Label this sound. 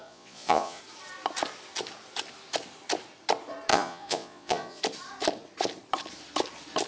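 mortar and pestle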